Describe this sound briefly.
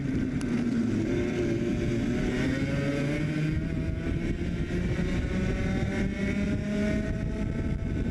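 Two-stroke racing kart engine at full race pace, its pitch climbing on the straights and dropping back as it slows for the corners, over and over, with wind and tyre noise underneath.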